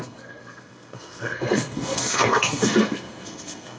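Folded paper towel rubbing and squeaking across a dry-erase-painted panel, a burst of wiping strokes starting about a second in and dying away about three seconds in.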